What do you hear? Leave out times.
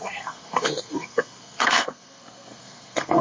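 Sealed cardboard boxes of trading cards being handled and set down on a wooden desk: a few sharp clacks and knocks.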